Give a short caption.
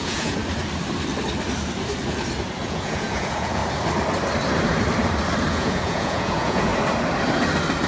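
Canadian Pacific freight train passing.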